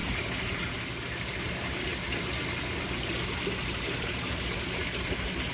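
Aquaponics system water running into the tank: a steady, unbroken rush of flowing water.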